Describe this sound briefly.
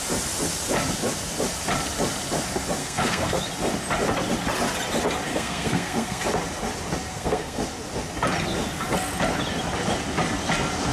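Passenger coaches rolling past close by, their wheels clicking and knocking rhythmically over the rail joints. In the later part an even hiss of steam from a saddle tank steam locomotive takes over.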